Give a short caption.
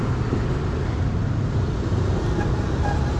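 Motorbike engine running amid city street traffic, a steady low rumble.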